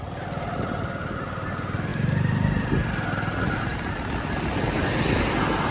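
Motorcycle engine running steadily while riding, with road noise; the low engine sound swells for a moment about two seconds in.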